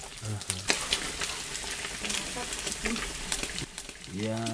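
Pieces of sheep-tail fat sizzling as they fry in a large aluminium pan, with a wooden spatula scraping and clicking against the metal as it stirs. This is the fat being fried first to flavour Mongolian milk tea.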